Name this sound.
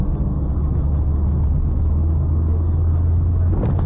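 car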